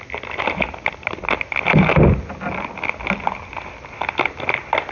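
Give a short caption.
Plastic candy wrapper crinkling and crackling as it is pulled and torn open by hand.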